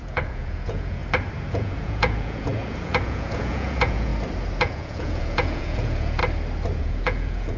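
Sharp, regular clicking knocks from a Volkswagen Amarok's steering rack shifting in its worn mounting bushings as the wheel is rocked back and forth. They come about twice a second for the first three seconds, then slow to about one a second, over a steady low hum. The knock is the sign of excessive play in the steering rack and its mounts.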